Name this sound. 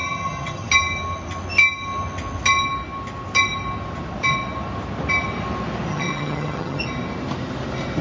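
train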